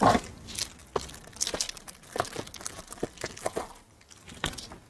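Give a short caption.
Foil wrapper of a trading-card pack being torn open and crinkled, faint.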